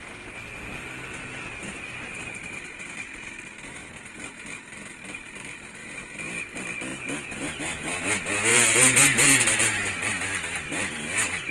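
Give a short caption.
Honda dirt bike engine revving as it rides up a grassy hillside, its pitch rising and falling with the throttle.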